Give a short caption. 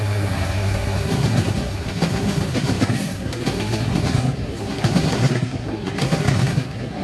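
Freight train led by a CN diesel locomotive passing close by.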